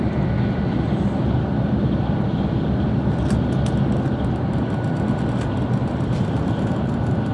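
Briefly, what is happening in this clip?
Tokaido Shinkansen bullet train running at speed, heard from inside the passenger cabin: a steady rumble of wheels and air with a faint high whine held throughout.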